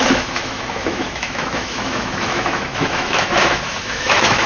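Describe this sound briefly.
A bag of dry deck mud (sand-cement mortar mix) being handled and emptied into a plastic bucket: irregular rustling, pouring and scraping noise with scattered knocks.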